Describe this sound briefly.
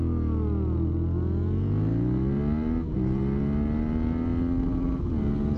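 Motorcycle engine pulling away hard, revs rising and falling.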